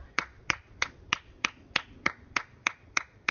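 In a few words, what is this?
hand clapping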